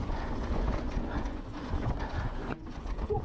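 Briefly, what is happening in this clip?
YT Decoy e-mountain bike ridden fast down a flowing, rooty dirt trail: tyres rolling over dirt and roots, the bike rattling and clattering, and wind rushing over the microphone.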